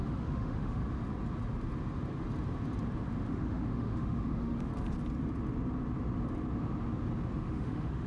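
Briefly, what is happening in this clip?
Car driving along a road: a steady rumble of engine and tyre noise, with a low engine hum that comes and goes.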